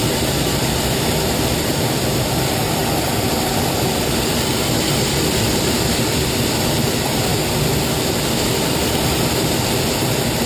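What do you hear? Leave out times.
Steady rush of air over a glider's canopy on aerotow, heard inside the cockpit, under the steady drone of the tow plane's engine ahead.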